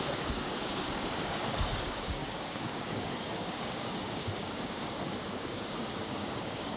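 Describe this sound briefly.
A small waterfall cascade and stream rushing steadily over rocks.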